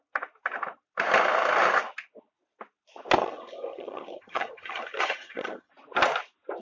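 Sheet-metal and plastic appliance parts being handled and pulled apart for scrap: scattered clacks and rattles, about a second of scraping, and a sharp metal knock about three seconds in, then another near the end.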